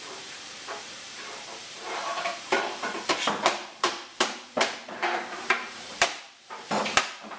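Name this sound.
knife and can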